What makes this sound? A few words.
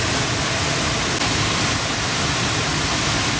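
rushing noise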